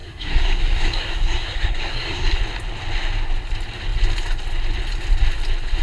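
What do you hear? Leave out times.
Wind buffeting the microphone of a camera riding on a downhill mountain bike, over the rumble and hiss of knobby tyres rolling down a dirt and gravel trail.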